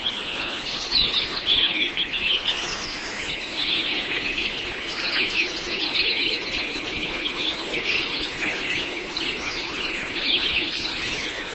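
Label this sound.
birds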